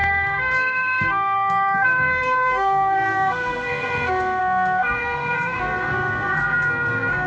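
Two-tone siren of a German fire-brigade ambulance sounding continuously, alternating between a high and a low note about every three quarters of a second. The pitch drops slightly about halfway through as the vehicle passes and drives away.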